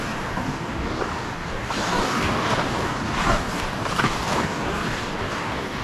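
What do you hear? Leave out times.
Small waves washing up and breaking in the shallows right at the microphone, with wind rumbling on the microphone.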